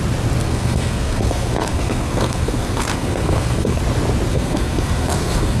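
A person biting and chewing a mouthful of green papaya salad (som tam), with scattered crisp crunches, the loudest about two and three seconds in.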